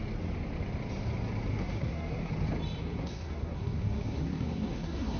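Scania double-decker coach's diesel engine running steadily as the bus pulls away slowly, with a couple of short hisses of air about one and three seconds in.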